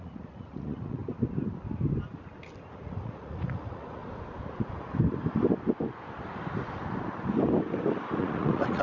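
Wind buffeting a handheld camera's microphone in irregular low gusts, with indistinct voices in the background.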